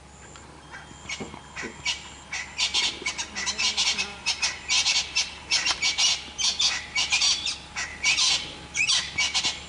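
A bird calling in a rapid, uneven string of short notes. The notes start sparse, crowd together, then stop near the end.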